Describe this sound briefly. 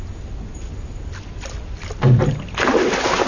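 A hooked mangrove jack thrashing and splashing at the water's surface beside the boat as it is netted.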